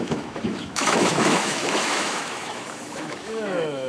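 Water splashing in a swimming pool, loudest about a second in and fading into sloshing, as a person gets into the water. A voice is heard near the end.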